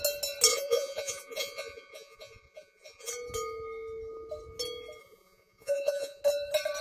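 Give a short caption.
Large brass cowbells on leather collars clanking and ringing irregularly as grazing cows move their heads, several bells sounding together.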